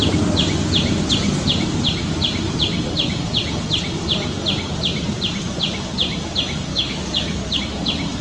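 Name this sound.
chirping animal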